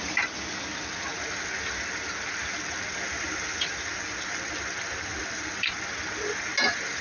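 Adobong sitaw simmering faintly in an aluminium wok, with a few sharp clicks of a metal spoon and ladle against each other and the pan as broth is scooped out, the loudest click near the end.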